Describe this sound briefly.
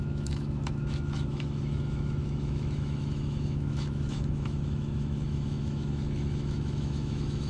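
A motor running with a steady low hum, the boat's engine or motor while the angler fishes.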